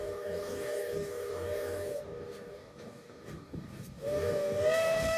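Steam locomotive's chime whistle blowing two long blasts, each a chord of several notes sounding together, with a gap of about two seconds between them; the second blast lifts slightly in pitch soon after it starts. Scattered knocks and hiss from the moving train sound underneath.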